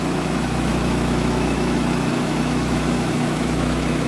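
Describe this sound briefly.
Gas engine of a Woodland Mills HM130Max portable bandsaw sawmill running under load while the band blade cuts lengthwise through a spruce log, loud and steady.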